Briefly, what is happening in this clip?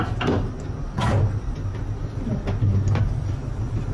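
Kitchen handling at a stove: scattered light knocks and clicks of dishes and utensils.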